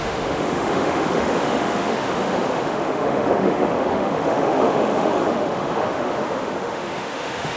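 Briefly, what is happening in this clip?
Ocean surf breaking and washing up a beach: a steady rushing that swells and eases a few times.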